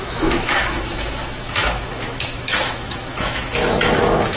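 A few faint, scattered computer keyboard keystrokes and clicks, spaced about a second apart, over a low steady hum.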